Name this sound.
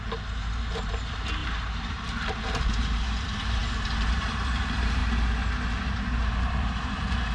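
traffic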